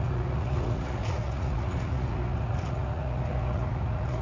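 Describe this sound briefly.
Cabin noise of a city bus running, heard from inside: a steady low engine drone with a faint whine above it and now and then a light rattle or click.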